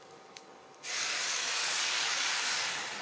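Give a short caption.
Boiled water poured in a stream into a pressure cooker of rice and vegetables.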